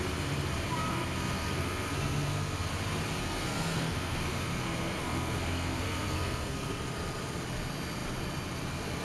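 Dennis Trident double-decker bus under way, heard from inside the saloon: a steady drone of the diesel engine and transmission mixed with road and body noise.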